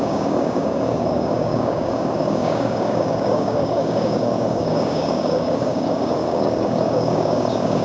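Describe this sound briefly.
Aircraft engines running steadily.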